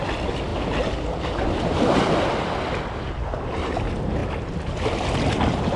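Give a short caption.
Small sea waves washing and splashing around an inflatable boat in shallow water, with wind buffeting the microphone as a steady low rumble.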